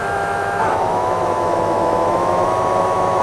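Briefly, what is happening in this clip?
A steady, siren-like whine of several tones sounding together.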